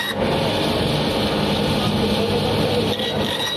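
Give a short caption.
Electric band saw (bone saw) running steadily as a katla carp's head section is pushed through its blade, with a constant hum and a thin high whine that comes and goes.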